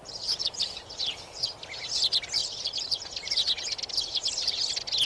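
Many sparrows chirping in quick, overlapping high calls, a steady flock chatter that cuts off suddenly near the end.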